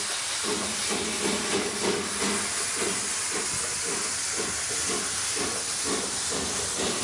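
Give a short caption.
Steam locomotive hissing steam at a standstill.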